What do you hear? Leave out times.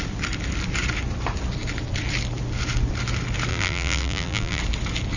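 Two cats crunching dry kibble from a bowl: a dense, irregular run of small crisp crackles and clicks over a low steady background rumble.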